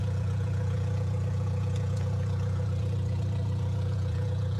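Car engine idling loudly and steadily with its catalytic converter missing, so the exhaust is unmuffled: a constant low rumble with a steady hum above it, loud enough to drown out a voice.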